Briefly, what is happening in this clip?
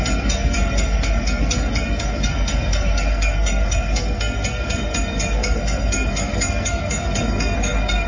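Freight train moving slowly through a yard, with its EMD SD70M-2 diesel locomotives giving a steady low rumble and hum.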